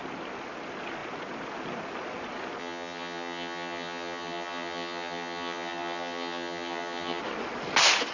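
Heavy storm rain falling, a steady even hiss that slowly swells. Nearly eight seconds in, a sudden loud sharp sound cuts in, followed by short broken sounds.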